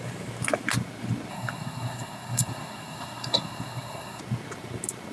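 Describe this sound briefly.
A few faint, scattered clicks from a computer mouse and keyboard.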